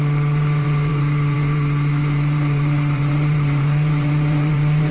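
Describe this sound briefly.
ST Model Discovery RC plane's motor and propeller running at steady cruise throttle, a loud, even drone heard from on board the plane.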